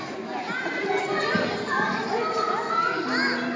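Many young children chattering and calling out at once, their high voices overlapping, with one voice holding a longer note near the end.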